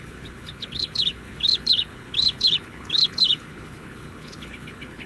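A small bird calling: four pairs of sharp, high chirps about three-quarters of a second apart, followed by a few fainter chirps.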